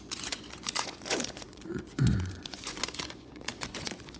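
Crinkling and rustling of a foil trading-card pack wrapper and the cards being handled in gloved hands, a run of quick irregular crackles. A brief low hum falls in pitch about halfway through.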